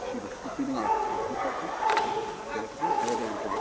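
A person's voice with long held, pitched notes, like singing.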